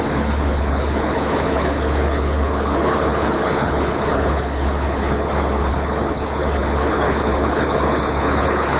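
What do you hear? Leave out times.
Steady engine and road noise of a moving vehicle, heard from aboard it, with a constant low drone and a steady hum.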